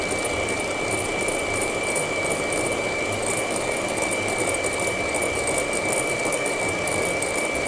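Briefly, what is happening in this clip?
Corded electric hand mixer running steadily, its beaters whipping egg whites into a foam as sugar is added, with a steady high whine over the motor.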